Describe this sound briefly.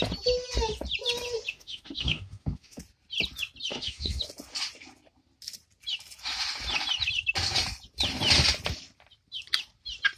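Month-old chickens peeping in clusters of short, high chirps, with scuffling and pecking noises in straw bedding.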